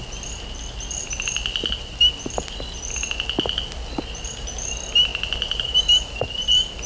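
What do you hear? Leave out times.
Winter chorus of Florida chorus frogs and spring peepers calling incessantly.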